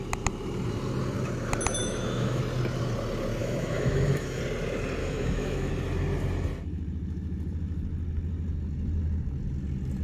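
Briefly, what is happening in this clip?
Four-wheel-drive vehicles driving slowly off-road over sand and rock, with a steady engine note and a few sharp knocks and clicks.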